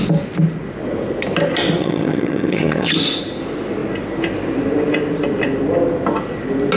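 Metal clinking and knocking as wrench and steel parts strike the aluminium motor housing and a steel press sleeve. The strikes are scattered and sharp, loudest about three seconds in and again in a cluster near the end.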